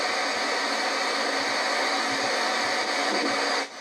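Goodmans Quadro 900 portable radio hissing with static while tuned between stations; the hiss cuts off suddenly near the end as a station comes in.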